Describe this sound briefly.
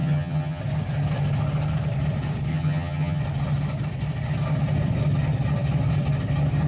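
Nitrous Chevy Silverado drag truck's engine idling with a steady low rumble.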